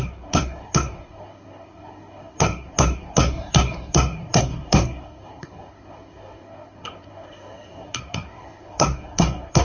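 Hammer tapping a seal-driver to seat new valve stem seals onto the exhaust valve guides of a Toyota 3UZ aluminium cylinder head. The taps come in short runs of about two or three a second: three, then seven, then a few light ones, then four more near the end.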